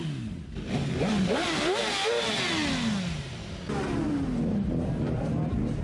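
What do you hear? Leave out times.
Sport motorcycle engines revved hard several times in a row, the pitch climbing and falling with each blip of the throttle.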